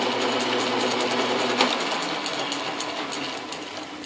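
Atlas metal lathe running with its chuck spinning, a steady machine hum. About one and a half seconds in there is a click, and the motor and spindle then wind down, the hum fading gradually as the lathe coasts toward a stop.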